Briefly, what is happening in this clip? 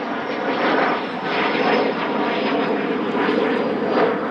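A loud, steady engine drone, aircraft-like, with a high whine that falls slowly in pitch.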